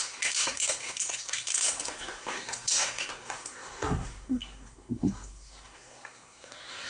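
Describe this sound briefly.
Plastic shrink-wrap seal crinkling and crackling as it is picked and peeled off the neck of a small hot sauce bottle.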